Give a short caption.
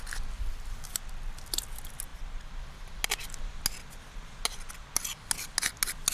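Small knife blade scraping and clicking against a scallop's shell as the scallop is shucked: a run of irregular sharp clicks and scrapes.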